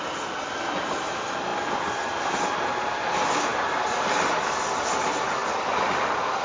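Electric commuter train running along the tracks: a steady rush of wheels on rail that swells as it passes and begins to fade near the end as it moves away.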